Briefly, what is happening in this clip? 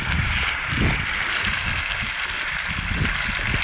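Raw steak sizzling in a cast iron skillet over a campfire: a steady frying hiss, with irregular low rumbles underneath.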